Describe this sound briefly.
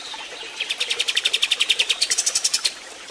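Kapas tembak (olive-winged bulbul) singing.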